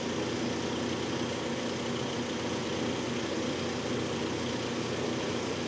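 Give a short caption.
A vehicle engine idling steadily, with an even low hum that does not change.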